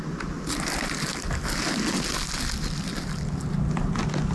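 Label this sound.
rustling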